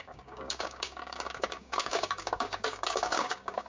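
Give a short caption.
Clear plastic blister packaging crinkling and crackling as hands handle a toy and pull it free.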